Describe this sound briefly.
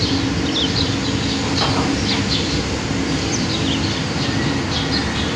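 Steady low machinery hum as Jet A-1 fuel is unloaded from a tanker truck through a hose, with birds chirping in many short high calls throughout.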